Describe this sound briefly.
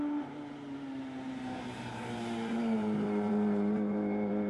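Group A hillclimb race car's engine revving hard as it climbs the course, its pitch rising under acceleration and dropping at gear changes and as the car passes by. The sound breaks off abruptly a few times between shots.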